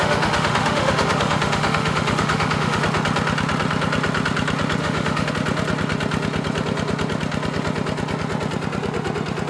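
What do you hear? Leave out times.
Kubota RT140 two-wheel walking tractor's single-cylinder diesel engine running steadily under load with a fast, even chugging beat as it pulls a disc plough through flooded mud.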